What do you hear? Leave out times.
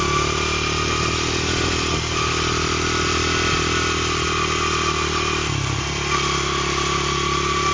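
Small dirt bike engine running under way, steady throttle with shifts in engine note several times as it speeds up and eases off.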